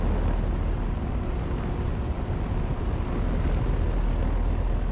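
Trane XR12 heat pump outdoor unit running in cooling mode with its coil iced over: a steady rush of the condenser fan with a deep rumble underneath.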